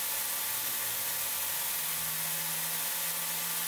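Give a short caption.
Tormach 770 CNC mill cutting P20 tool steel with a small ball end mill: a steady hiss over a constant machine hum.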